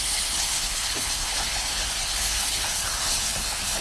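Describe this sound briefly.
Steam locomotive venting steam.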